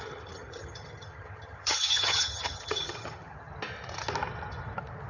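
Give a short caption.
Two putted golf discs strike the hanging steel chains of a Prodigy disc golf basket.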